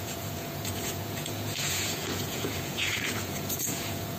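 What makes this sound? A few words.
book pages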